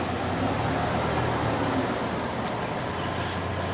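Steady outdoor background noise: a low hum under a soft, even hiss.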